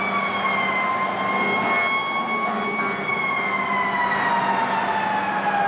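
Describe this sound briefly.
Fire engine siren wailing as the truck approaches and passes.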